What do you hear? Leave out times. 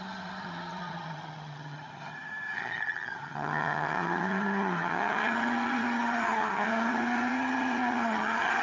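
Lada 2104's four-cylinder engine revved hard and lifted off over and over as the car is thrown through a cone slalom, the engine pitch rising and dipping with each turn.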